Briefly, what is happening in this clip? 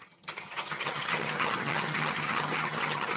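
Audience applauding.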